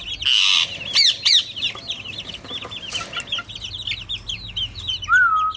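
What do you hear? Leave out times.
Alexandrine parakeets calling.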